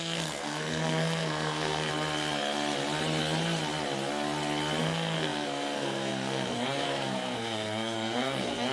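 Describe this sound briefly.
Two-stroke petrol chainsaw running at high revs, its pitch wavering up and down under load as it saws through a log.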